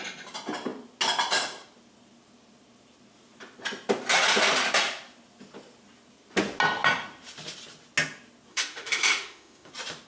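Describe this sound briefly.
A metal skillet, utensils and a plate clinking and clattering in irregular bursts as steak is lifted from the pan and served.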